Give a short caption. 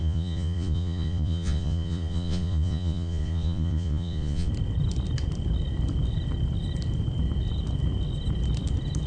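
Crickets trilling steadily with a regular pulsing chirp, over a campfire crackling with scattered sharp pops.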